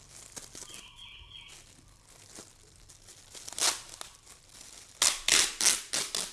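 Thin plastic shopping bag crinkling as it is handled, then torn open: one loud rip a little past halfway and a quick run of loud rips near the end.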